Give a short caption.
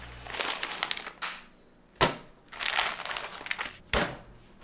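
Kitchen work sounds.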